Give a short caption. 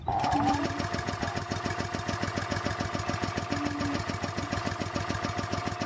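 Small single-cylinder OHV petrol engine running with a rapid, even firing beat.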